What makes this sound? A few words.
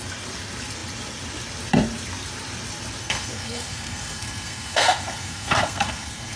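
knocks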